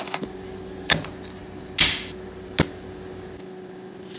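Chef's knife cutting vegetables on a wooden cutting board: three sharp knocks about a second apart as the blade goes through bell pepper and onion and hits the board, with a few fainter taps.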